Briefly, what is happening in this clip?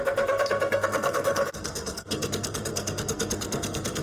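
A few scattered clicks and knocks.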